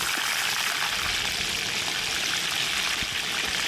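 Hot oil sizzling steadily in a disco cowboy wok over a propane burner, a dense, even crackle of deep frying.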